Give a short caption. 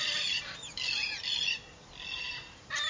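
Psittacula parakeets squawking.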